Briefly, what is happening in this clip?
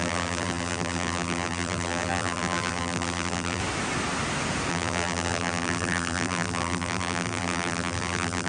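Steady rush of water pouring from the water-slide outlets into the splash pool of an indoor water park, with faint distant voices.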